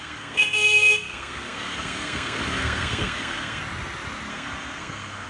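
A vehicle horn honks once, briefly, about half a second in. Then the noise of a passing vehicle swells and fades over the next few seconds.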